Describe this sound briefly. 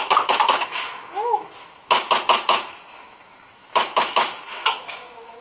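Airsoft guns firing in quick strings of single shots, each a sharp pop.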